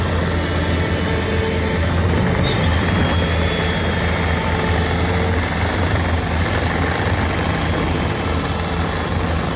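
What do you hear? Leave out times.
Diesel heavy-equipment engines running steadily with a constant low hum: a Bobcat compact track loader driving off, with a dump truck's engine close by.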